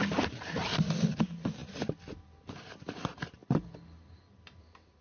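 Handling noise: a Hella circuit board being moved and turned over on loose paper, rustling and scraping with scattered clicks and one sharp knock about three seconds in, then dying away.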